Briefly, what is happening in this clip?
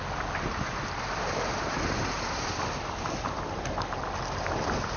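Wind buffeting the microphone over the wash of the sea around a boat.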